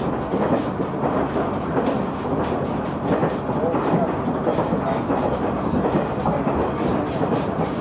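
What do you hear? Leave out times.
A KiHa 100 diesel railcar running, heard from inside the cabin.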